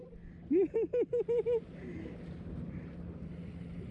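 A person's voice in a quick run of short syllables, then a steady low hum with wind on the microphone.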